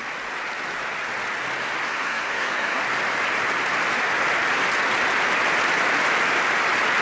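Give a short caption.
Concert-hall audience applauding.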